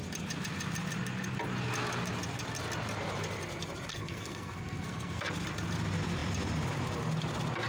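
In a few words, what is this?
metal clicks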